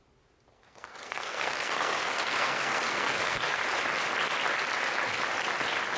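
Audience applause after a moment of near silence: it breaks out about half a second in, swells within half a second and holds steady and loud.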